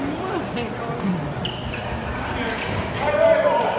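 Shuttlecock rally in a reverberant sports hall: sharp taps as the shuttlecock is kicked, a short shoe squeak on the court floor about halfway through, and players' voices calling out, loudest near the end.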